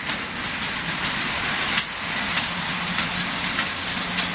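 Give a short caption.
Electric passenger trains passing at speed: a steady rail rumble with wheels clacking over rail joints and many sharp clicks.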